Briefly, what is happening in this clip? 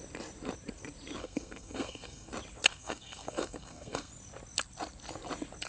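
Close-up chewing and crunching of a mouthful of chicken feet in a pounded salad, with small wet mouth sounds throughout.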